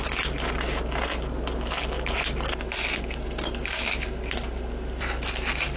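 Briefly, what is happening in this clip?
Kitchen scissors snipping through crispy Korean fried snacks (twigim) on a paper towel.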